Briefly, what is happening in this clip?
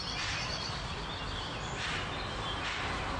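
Steam locomotive 97 501, a Württemberg rack tank engine, working slowly toward the listener.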